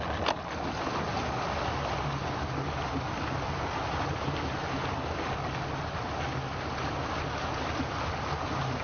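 Outboard motor on a small aluminium fishing boat running steadily at low speed as the boat pulls away from the dock, with water stirring behind it. A single click about half a second in.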